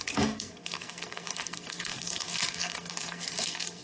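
Plastic wrappers of baseball card packs being crinkled and torn open by hand, a run of small crackles, with one thump about half a second in.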